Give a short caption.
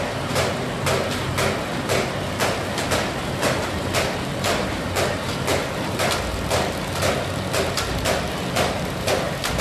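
Automatic paper bag making machine running.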